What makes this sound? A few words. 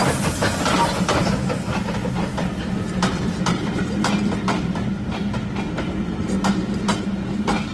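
steam train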